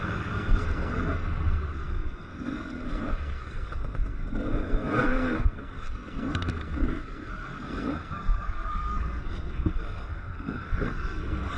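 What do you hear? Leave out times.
KTM 250 SX two-stroke motocross bike engine revving up and dropping off again and again as it is ridden hard round the track.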